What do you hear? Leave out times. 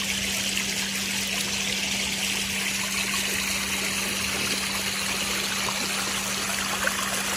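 Water splashing and trickling steadily over a stacked-stone pond waterfall, an even hiss with no breaks, over a steady low hum.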